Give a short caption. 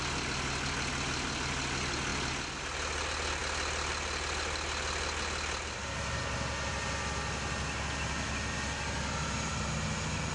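A 2007 Sterling Acterra bucket truck's engine running steadily while it powers the hydraulics of the Altec AM55 aerial boom as the boom moves.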